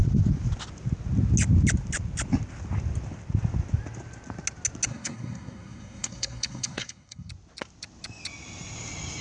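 Hoofbeats of a pinto horse trotting loose on the dirt of a pen: low thuds, then a run of sharp clicks. A high, drawn-out sound comes in near the end.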